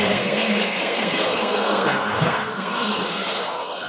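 Water spray bottle misting the hair with a steady hiss, which fades out near the end; it is dampening the hair before a texturising spray goes on.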